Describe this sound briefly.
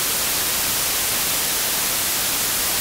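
Loud, steady white-noise static.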